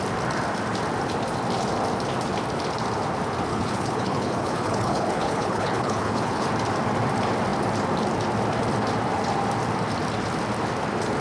Soundscapes > Urban
In the middle of the night, it's raining and there is light traffic. Very normal in my neighborhood.
cars, soundscape, drip, traffic, night, rain, relaxing, ambience, city, urban, street, wet, field-recording